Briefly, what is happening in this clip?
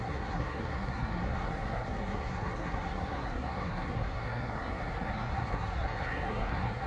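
Steady wind and road rush from a moving ride, with a constant high whine running through it and a few faint ticks.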